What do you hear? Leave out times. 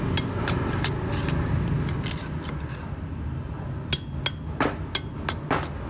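Irregular sharp metallic taps and knocks of a metal rod striking inside the steel slots of a stripped three-phase motor stator, coming in clusters, over a steady low background rumble.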